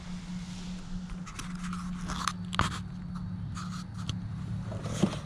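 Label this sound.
camera handling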